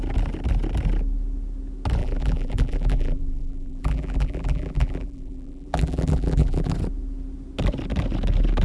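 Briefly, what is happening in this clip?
Typing on a QSENN DT35 87 keyboard with its stock Otemu Lime V3 silent tactile switches, PC plate and PBT keycaps.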